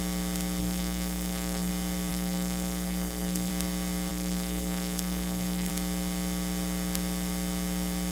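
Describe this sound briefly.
Steady electrical mains hum with a buzzy edge and a hiss of static, unchanging throughout.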